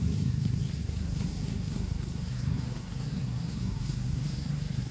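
A small engine running steadily at a low, even pitch, easing off slightly around three seconds in.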